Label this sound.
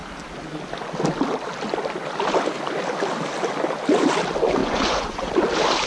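wading footsteps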